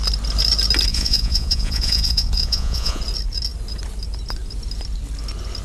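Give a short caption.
Low wind rumble on an action camera's microphone, under a steady, faintly pulsing high-pitched chirring, with a few small clicks from handling the fishing rod and tackle.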